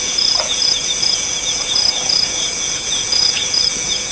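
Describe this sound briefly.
Night-time insect chorus: several high steady trills overlap, one of them pulsing rapidly.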